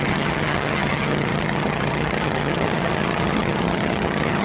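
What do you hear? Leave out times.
Racing kart engine running hard at speed, recorded from the kart itself. It is loud and flat, close to distortion, and its pitch rises and falls a little.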